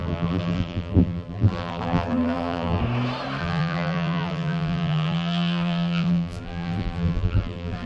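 A competition car's engine revving, its note rising and then held steady for a couple of seconds before dropping off, with tyres skidding as it manoeuvres on tarmac.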